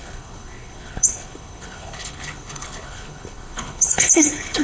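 A kitten playing with a string toy on a tile floor: faint scattered taps and scuffs of paws and toy, then a quick cluster of sharp hissing sounds about four seconds in, as the kitten leaps at the toy.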